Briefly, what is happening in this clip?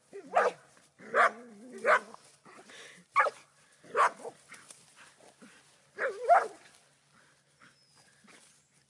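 Dog barking at a snake it is attacking.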